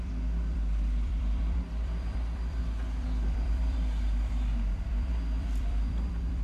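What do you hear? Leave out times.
Diesel engine of a wheeled hydraulic excavator running steadily as the machine digs and travels, with a few faint knocks.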